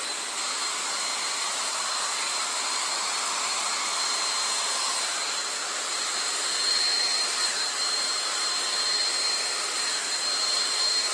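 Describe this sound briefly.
Andis handheld blow dryer running steadily: a rush of blown air with a steady high whine from its motor.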